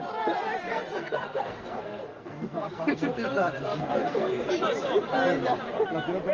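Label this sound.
chatter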